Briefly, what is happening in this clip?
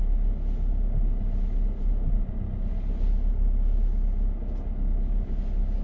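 Car engine running at low revs, heard from inside the cabin as a steady low rumble while the car reverses slowly along the kerb.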